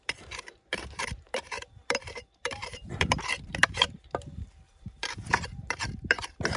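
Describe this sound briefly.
Steel pick hacking into rocky soil and bedrock.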